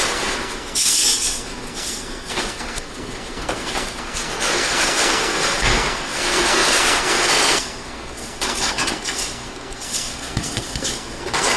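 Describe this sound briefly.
Kitchen food-preparation sounds: repeated scraping and rustling in swells.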